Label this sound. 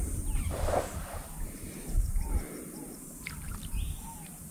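insects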